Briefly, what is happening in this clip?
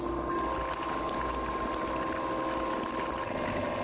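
Mazak Integrex mill-turn machine running an OD roughing cycle under flood coolant: the spindle turns a large part while the turning tool cuts, giving a steady machine hum with several held tones.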